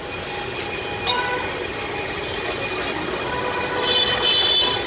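Steady street traffic noise, with a brief high-pitched sound about four seconds in.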